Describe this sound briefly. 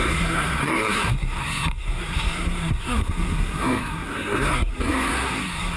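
Honda CRF250R's single-cylinder four-stroke engine revving up and down continually as the dirt bike is ridden hard, with clatter and knocks as it goes over bumps.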